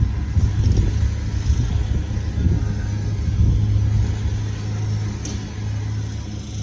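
Freight train of open-top hopper cars rolling past at a steady pace: a continuous low rumble of wheels on rail with a steady low hum underneath.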